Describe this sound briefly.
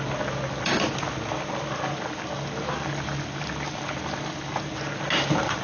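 Vegetable soup simmering in a stainless steel pot while a metal ladle clinks against it a few times as it is stirred.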